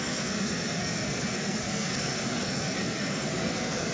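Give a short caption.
Jet engine running steadily: a constant loud rush with high-pitched whine tones.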